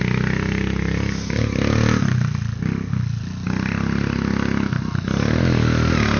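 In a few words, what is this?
pit bike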